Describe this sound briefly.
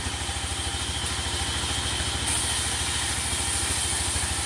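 Sawmill engine running steadily, driving a belt-driven circular saw, with a fast, even low rumble.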